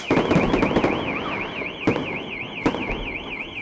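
Fireworks exploding: sharp bangs near the start, about two seconds in, and near the end, with a burst of crackling after the first. Under them a car alarm warbles rapidly and continuously up and down.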